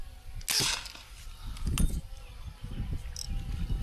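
A PCP air rifle rigged to shoot harpoon arrows fires once, about a second in, with a single sharp crack. A shorter, sharp click comes about a second later, over a low rumble.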